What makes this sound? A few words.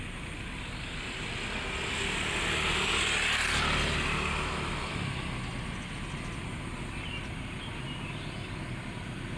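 road vehicle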